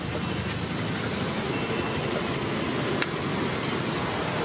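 Steady roadside traffic noise, with a few light clicks near the middle.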